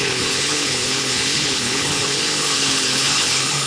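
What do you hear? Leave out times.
International light super stock pulling tractor's turbocharged engine at full throttle under load as it drags the sled, its pitch wavering.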